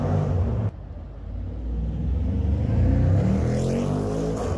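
Jaguar F-Pace SVR's 5.0-litre V8 accelerating hard toward and past, its note rising, echoing in a concrete tunnel. The sound breaks off sharply for an instant about a second in, and there is a spell of crackle from the exhaust as the car goes by.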